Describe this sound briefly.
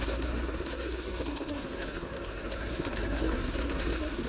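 New Holland 3630 tractor's three-cylinder diesel engine running steadily.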